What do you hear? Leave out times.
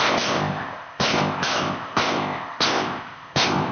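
Gunfire at an indoor shooting range: a string of about eighteen single shots at uneven spacing, some in quick pairs, each one echoing and fading off the range walls.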